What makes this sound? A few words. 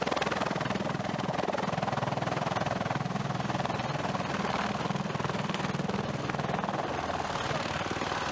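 helicopter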